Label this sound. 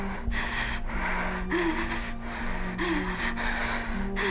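breathing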